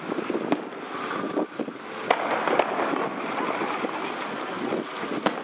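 Wind buffeting the microphone over a steady rumble of city traffic, with a few sharp distant firework bangs about half a second in, midway and near the end.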